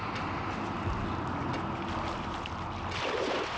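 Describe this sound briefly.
Wind noise on the microphone over gently lapping shallow water.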